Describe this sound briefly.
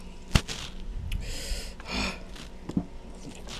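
A person eating hot-sauce-covered watermelon: a metal spoon clicking and scooping the soft flesh in the rind, with sharp sniffs, snorts and short vocal breaths from the chile heat.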